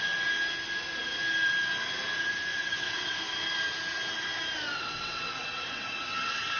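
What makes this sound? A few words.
polisher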